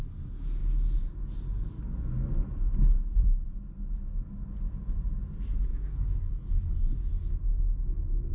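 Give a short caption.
Low rumble of a Renault Arkana's 1.3 TCe four-cylinder turbo petrol engine and its tyres, heard inside the cabin as the car drives slowly.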